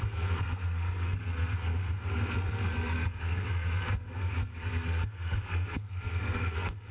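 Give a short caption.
Jet boat running at speed over choppy lake water: a steady engine and water-jet drone mixed with rushing wind and water noise on the exposed bow microphone.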